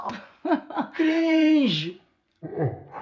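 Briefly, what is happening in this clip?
Voices making drawn-out, mock-rock vocal sounds: a short call, a held note sliding down in pitch.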